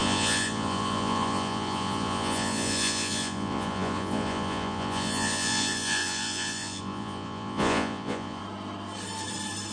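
Electric band saw running with a steady hum, its blade rasping through a whole large fish in several separate passes. A single sharp knock comes about seven and a half seconds in.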